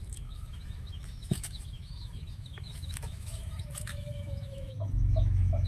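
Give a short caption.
Chickens clucking and small birds chirping outdoors, with scattered sharp knocks and clicks.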